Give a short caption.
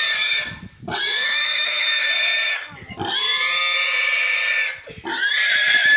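Pig squealing as it is held down by hand.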